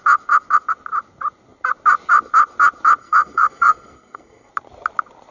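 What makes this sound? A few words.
turkey call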